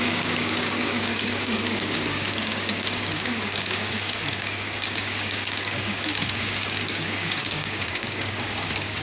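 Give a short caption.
N-scale model freight train running past.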